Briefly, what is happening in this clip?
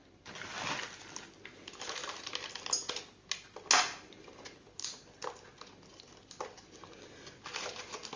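Orchid bark chunks crunching and rustling as hands pack them around the roots in a cut-down plastic bottle pot, the thin plastic crinkling under the fingers. The sound comes in irregular crackling and scraping bursts.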